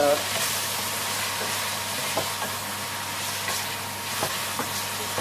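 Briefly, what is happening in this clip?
Sliced onions and whole spices frying in hot vegetable oil in a metal pot, with a steady sizzle, stirred by a wooden spoon that scrapes and knocks against the pot's side in scattered clicks.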